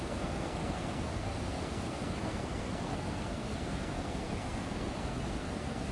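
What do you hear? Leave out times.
Floodwater pouring through open dam spillway gates and churning below them in a flood release: a steady, low roar of rushing water.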